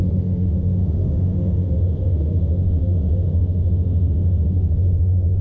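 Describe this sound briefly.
Steady, loud low mechanical hum and rumble.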